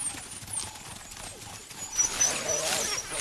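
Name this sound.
wild dog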